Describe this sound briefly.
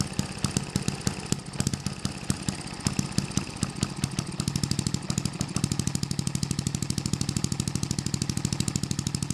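Eachine ET6 single-cylinder hit-and-miss model engine running: a fast, even mechanical clatter with regular sharper firing strokes.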